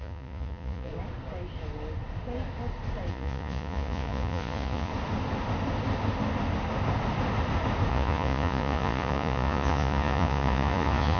Interior train tunnel, underground, metro, subway, cutting, bridge, underground station
other-train-passing, travel, above-ground, tube, tunnel, metro, overground, travelling, light-rail, train, underground, field-recording, moving, interior, subway, other-train-passes, cutting, train-passing